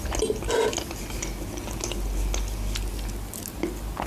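Close-miked chewing of a mouthful of soft chocolate-banana cake, with a wet mouth sound about a second in. A few sharp clicks follow, the last ones near the end as a fork cuts into the cake on the plate.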